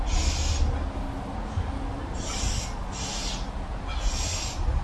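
Heavy breathing of a man mid-workout: about five short, hissing exhales spread through a set of squats, over a low rumble.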